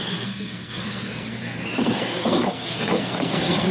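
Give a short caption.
Radio-controlled monster trucks racing on a concrete floor: their motors and drivetrains whine steadily, with tyre noise and several knocks as the trucks go over the ramps.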